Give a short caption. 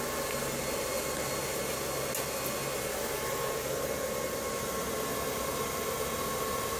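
Steady fan-like hum and hiss.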